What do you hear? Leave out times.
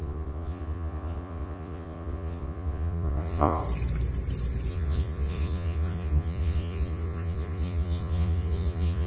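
A steady low hum runs throughout.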